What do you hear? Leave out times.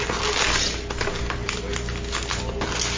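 Plastic wrapping crinkling and tearing as a Panini Prizm cello box of trading cards is opened and its cellophane-wrapped packs are handled and stacked.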